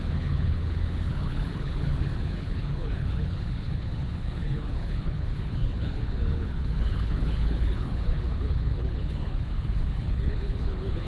Jincheng Township - in front of the temple
in front of the temple